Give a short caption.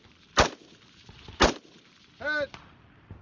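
Four rifle shots, sharp cracks with a short tail.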